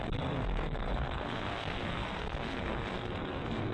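Loud, steady rushing noise on a car dashcam's microphone: wind and road noise, with no clear impact standing out.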